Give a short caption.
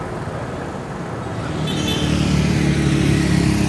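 Street noise with motor vehicles passing and horns sounding.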